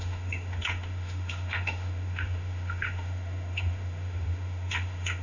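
Computer keyboard keys clicking in slow, irregular keystrokes, about ten of them, as an address is typed. A steady low electrical hum runs underneath.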